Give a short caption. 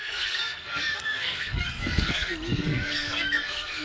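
A large nesting colony of gulls calling all at once: a dense, unbroken chorus of many overlapping squawks and cries, very loud.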